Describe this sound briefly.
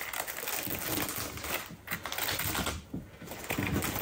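Rustling and crinkling of evergreen greenery and Christmas decorations being handled, with many small clicks and crackles.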